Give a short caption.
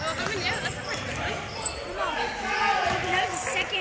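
Basketball game on a hardwood gym court: the ball bouncing repeatedly as it is dribbled, with players' voices calling out, all echoing in a large gym.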